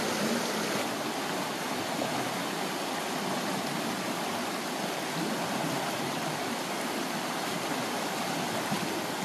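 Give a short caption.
Flowing stream water rushing steadily.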